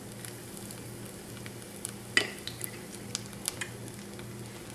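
Fritter batter frying in hot vegetable oil in a pan: a steady sizzle with scattered crackles and pops, and one sharper click about two and a half seconds in.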